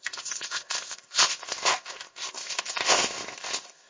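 Foil wrapper of a Pokémon GO trading card booster pack being torn open and crinkled by hand, a dense run of crackles that stops shortly before the end.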